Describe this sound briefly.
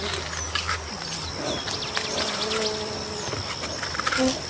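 A mountain gorilla feeding on ground vegetation.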